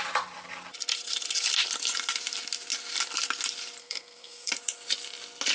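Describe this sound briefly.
Hand-work noises on a lithium battery pack.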